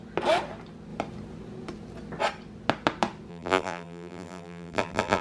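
A kitchen knife blade scrapes diced onion off a plastic cutting board into a mixing bowl: a few short scrapes, then scattered sharp taps, with a quick run of them about two and a half seconds in and again near the end.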